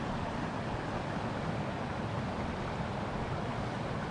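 A moorland stream rushing steadily over a small rocky cascade.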